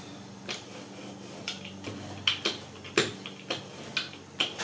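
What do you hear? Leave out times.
Rubber brayer rolled over glued paper on a craft mat, pressing the layers down.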